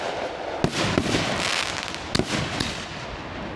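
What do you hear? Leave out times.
Aerial fireworks going off.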